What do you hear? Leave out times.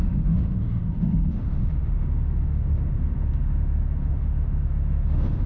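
Cummins ISX diesel engine of a 2008 Kenworth W900L heard from inside the cab while driving.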